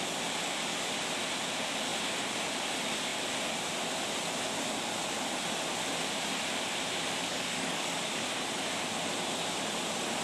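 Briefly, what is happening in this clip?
Automatic bottle filling and capping line running: a steady, loud hiss like rushing water or air, with no separate knocks or clinks standing out.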